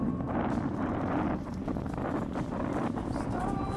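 Indistinct outdoor voices under wind buffeting the microphone.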